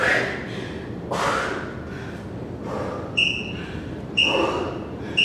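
A woman breathing out hard in time with an exercise, a few breaths in the first half. Then, near the end, three short high beeps a second apart from an interval timer, counting down the end of the interval.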